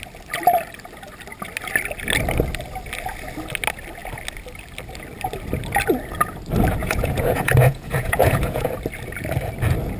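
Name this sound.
water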